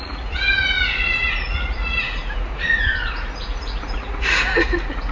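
Steady low rumble of an aeroplane passing overhead, with a long, slightly falling animal call about half a second in and a shorter falling call about three seconds in.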